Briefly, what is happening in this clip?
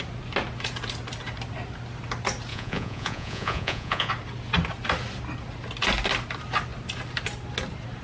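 Irregular clicks, crackles and rustles of hands working plastic roof trim and the headliner inside a stripped car's cabin, busier in a few spells, over a steady low hum.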